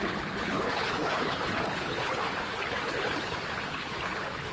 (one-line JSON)
{"title": "Heinerscheid, Luxemburg - Kalborn, river Our", "date": "2012-08-06 11:45:00", "description": "Am Ufer des nach nächtlichem Regens gut gefüllten und aufgewühlten Grenzflusses Our.\nAt the riverside of the border river Our that is well filled with ruffled water after a rainy night.", "latitude": "50.10", "longitude": "6.13", "altitude": "319", "timezone": "Europe/Berlin"}